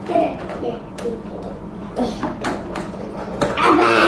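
Clear plastic toy packaging being handled and worked open by hand, giving a series of scattered sharp clicks and crackles.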